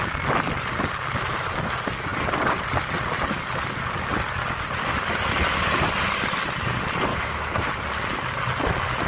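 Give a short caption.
Honda Click 125i scooter's single-cylinder engine running steadily on the move, with wind and road noise over the microphone.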